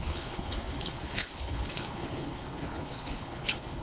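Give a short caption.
A spoon and fork clicking and clinking against ceramic plates and bowls at irregular intervals during a meal.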